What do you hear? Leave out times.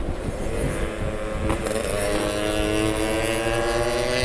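Yamaha RX-King two-stroke single-cylinder engine under way, its pitch climbing as the bike accelerates and dropping back at each gear change, several times over.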